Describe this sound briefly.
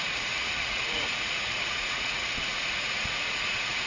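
Steady rush of river water pouring over a weir and through a fish pass.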